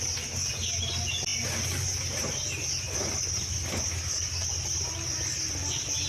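A steady, high-pitched chorus of insects trilling, with a few short bird chirps and several faint thumps as a cloth sack is shaken out.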